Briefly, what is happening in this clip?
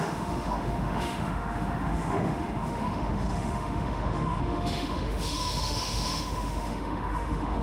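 Battery-module assembly line machinery running with a steady hum and a couple of constant tones.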